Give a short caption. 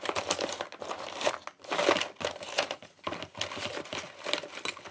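Hands rummaging through pens and stationery, with continuous irregular rustling, crinkling and clicking.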